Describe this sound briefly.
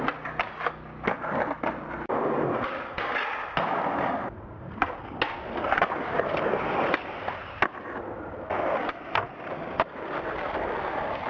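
Skateboards rolling on pavement, with many sharp clacks as tails pop and wheels slap down on landings.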